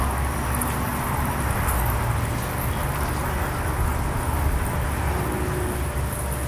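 Steady low rumble of distant traffic, with faint high ticks scattered through it.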